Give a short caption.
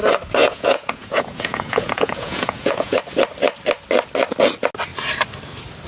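Kitchen knife slicing red onions on a wooden cutting board.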